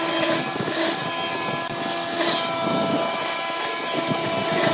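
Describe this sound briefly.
Wood lathe running while a drill bit in a chuck bores into a spinning wooden cup blank, a steady hum with a pulsing grind.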